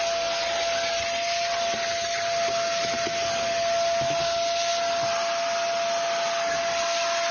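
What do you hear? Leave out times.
Vacuum cleaner sucking through a corrugated hose while cleaning car floor mats.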